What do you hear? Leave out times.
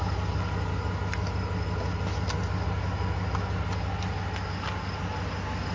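Ram 1500 pickup's engine idling with a steady low rumble, with a few light clicks from the trailer wiring socket's plastic cover being handled.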